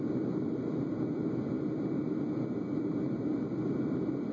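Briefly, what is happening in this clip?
Steady engine and airflow noise inside an airliner cabin in flight: a low, even rushing hum that does not change.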